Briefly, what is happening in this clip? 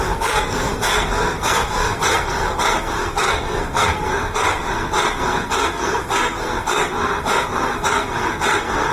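Kundalini yoga breath of fire.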